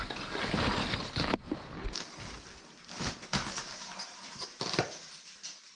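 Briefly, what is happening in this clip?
Crunching and scraping of boots on broken glacier ice and snow, with clothing rustle, in a run of short crackling strokes.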